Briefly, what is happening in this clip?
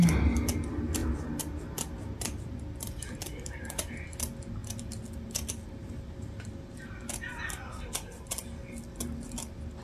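Scissors snipping through silver deco mesh around a tinsel pipe-cleaner frame: a scattering of short, sharp clicks and cuts.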